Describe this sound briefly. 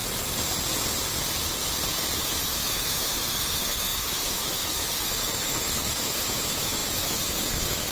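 Nagasaki angle grinder running steadily while a thin metal rod, spun in an electric drill, is held against its disc.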